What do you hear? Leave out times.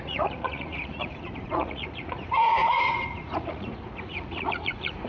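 Young Aseel chicks peeping continuously in short high chirps.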